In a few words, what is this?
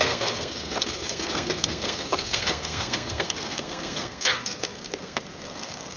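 cooking utensils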